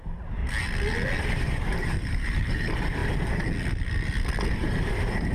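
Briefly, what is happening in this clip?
Wind buffeting an action camera's microphone over the rumble of mountain bike tyres rolling on a dirt trail, with occasional knocks and rattles from the bike over bumps.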